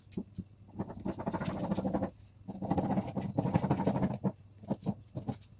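Dressmaking scissors cutting through satin fabric: rapid snipping of the blades mixed with the rustle of the satin, in two longer runs with a brief pause between, then a few separate snips near the end.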